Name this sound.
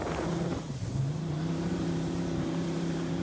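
jet boat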